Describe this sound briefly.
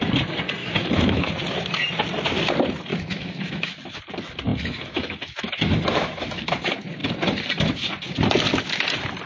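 Tarkwa flat stone slabs being lifted off a stacked truck load: irregular clattering, scraping and knocking of stone on stone, with loose chips grinding underfoot.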